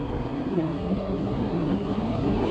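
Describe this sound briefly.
Sea surf washing against shore rocks, with wind buffeting the microphone.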